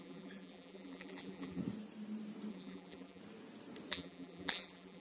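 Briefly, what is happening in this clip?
A few small sharp clicks and taps from handling a cracked walnut shell and a table knife.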